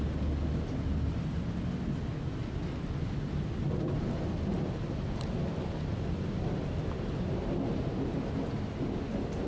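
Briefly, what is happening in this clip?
Heavy rain pouring onto wet pavement, a steady hiss, with thunder rumbling low beneath it in swells.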